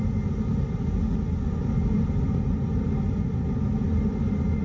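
Hyundai IONIQ 5 electric car driving, heard from a microphone in its front trunk: a heavy steady road rumble with the faint held tones of its pedestrian warning sound (VESS) above it.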